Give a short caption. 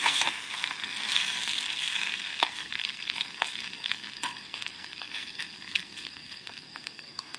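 Two eggs frying in a small skillet on a canister gas stove.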